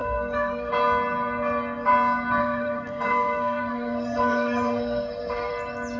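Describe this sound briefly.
Partial peal of the Maredsous Abbey church's swinging bronze bells, cast by Causard of Tellin.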